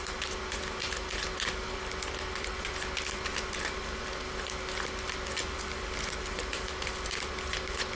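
Deck of tarot or oracle cards being shuffled by hand, a run of soft, irregular clicks and flicks, over a faint steady hum.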